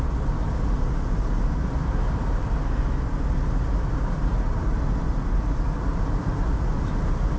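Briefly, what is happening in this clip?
Steady engine and tyre noise inside a car's cabin as it drives along a paved road at a constant speed, a low rumble that does not change.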